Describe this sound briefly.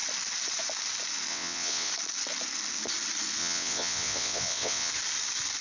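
Murrel (snakehead) fish steaks shallow-frying in groundnut oil on a dosa griddle: a steady sizzle with scattered pops and crackles, and a metal spatula now and then scraping and turning the pieces. One side of the fish is cooked through and the steaks are frying on their other side.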